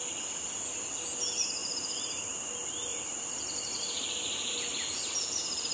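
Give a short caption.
Insects droning steadily at a high pitch.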